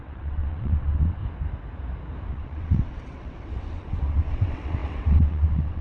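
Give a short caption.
Wind buffeting the microphone outdoors.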